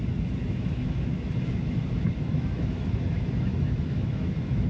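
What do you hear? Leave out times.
Cabin noise of a jet airliner at takeoff power: a loud, steady, dense low rumble from the engines and the takeoff roll as the plane lifts off the runway.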